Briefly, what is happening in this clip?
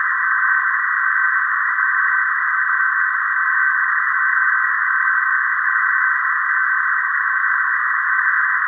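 PSK31 digital-mode audio from a Flex 6500 and an Anan 8000DLE software-defined radio receiver: steady receiver hiss squeezed into a narrow band, with a thin, steady data tone running through it.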